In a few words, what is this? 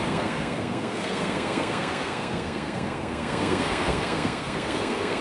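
sea waves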